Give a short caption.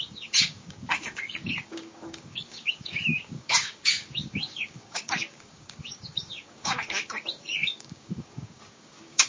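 Pet budgerigar chattering and warbling in quick runs of short chirps, with sharp clicks scattered through.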